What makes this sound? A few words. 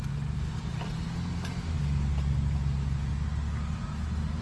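vehicle engine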